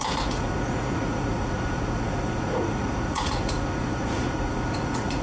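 Computer mouse button clicked in quick double-clicks, two clusters of sharp clicks about three seconds apart, with a couple of faint clicks near the end.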